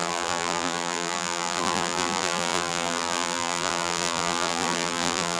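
Steady hiss of a stream running over rocks under a constant thin high tone, typical jungle insects, with a few faint rustles as a tarp is shaken out and hung over a bamboo pole.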